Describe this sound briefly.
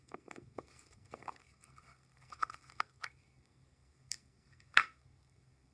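Plastic slime container being opened by hand: irregular crinkling and plastic clicks as the topper cup and lid are worked off.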